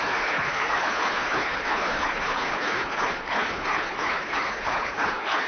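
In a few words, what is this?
audience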